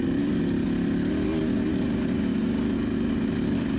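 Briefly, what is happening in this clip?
Dirt bike engine running in third gear, the throttle rolled on and eased off again and again, so the engine note swells and dips several times.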